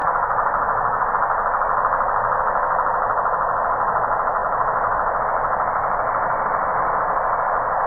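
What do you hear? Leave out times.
A steady, unchanging buzzing drone with a fast pulsing texture.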